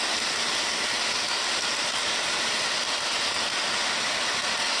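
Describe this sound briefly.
HO scale model freight train rolling along its track.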